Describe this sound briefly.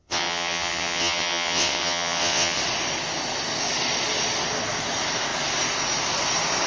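Boeing 737-500's CFM56-3 jet engines running at low taxi power, a steady roar with a constant high whine.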